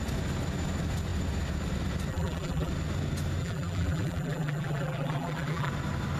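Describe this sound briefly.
A string of CSX and leased HLCX diesel freight locomotives passing slowly, their engines running with a steady low rumble.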